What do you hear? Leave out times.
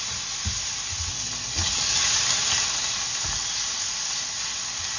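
Food sizzling in a frying pan, a steady hiss.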